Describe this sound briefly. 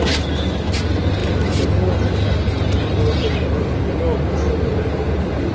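Steady low rumble of street traffic.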